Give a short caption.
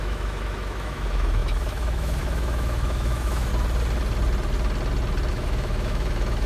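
Inside a driving-test truck's cab.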